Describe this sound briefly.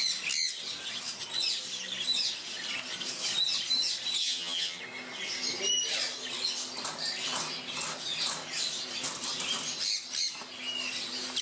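A flock of budgerigars chattering: a dense, unbroken run of short high chirps and warbles, with wings flapping now and then.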